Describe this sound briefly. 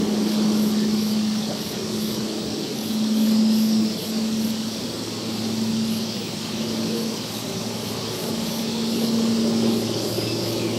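Insects chirping in a fine, rapid trill over a faint low hum from a distant aircraft.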